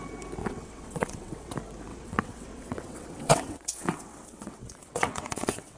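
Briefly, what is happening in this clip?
Footsteps and small knocks.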